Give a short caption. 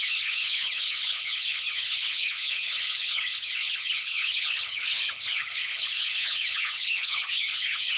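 Many birds chirping and calling at once in a dense, unbroken chorus that stays at an even level.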